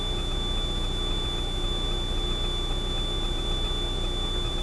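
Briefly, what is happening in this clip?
Extra 300L's six-cylinder Lycoming engine and propeller droning steadily in flight, heard inside the cockpit, with a thin steady high whine over it.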